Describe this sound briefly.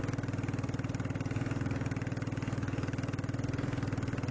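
Small fishing boat's engine running steadily at an even pitch.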